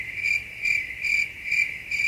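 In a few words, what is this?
cricket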